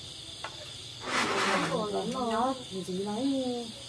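Insects, crickets, chirring steadily in a high band. About one and a half seconds in comes a short loud hiss, followed by a person talking.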